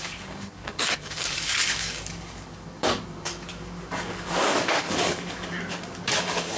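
Handling noise: a foam wing and things on a wooden desk being moved about, giving several sharp knocks and clicks with rustling between them.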